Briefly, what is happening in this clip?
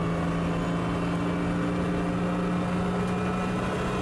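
Lotus Exige Cup R's supercharged V6 accelerating hard through the gears, heard from inside the cabin.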